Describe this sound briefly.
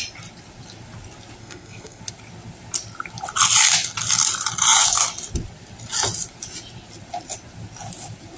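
A person biting into a sub sandwich and chewing, with the bread crust crunching.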